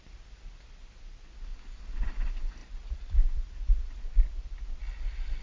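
Wind buffeting the camera microphone: an uneven low rumble that gets stronger from about one and a half seconds in.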